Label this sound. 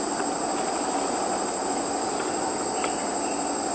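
insects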